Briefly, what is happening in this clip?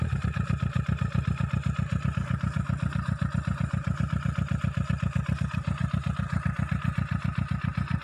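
Kawasaki Ninja 650's parallel-twin engine running through an Akrapovic full exhaust system.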